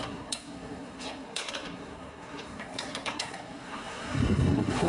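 A wrench clinks against the nuts and bolts of an elevator landing door's hanger, giving a series of sharp, irregular metal clicks. Near the end a louder, low rumbling noise comes in.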